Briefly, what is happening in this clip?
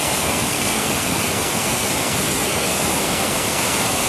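A mountain waterfall and its torrent pouring over rocks.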